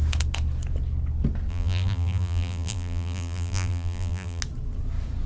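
Sparse sharp clicks and small crunches as long acrylic nails pick at a mussel shell, over a low steady hum.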